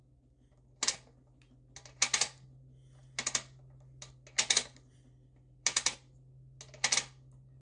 Sound effects > Objects / House appliances
MECHRtch-Samsung Galaxy Smartphone, CU Crockpot, Ratchet Dial, Turning Nicholas Judy TDC
A crockpot ratchet dial turning.
crockpot, dial, foley, Phone-recording, ratchet, turn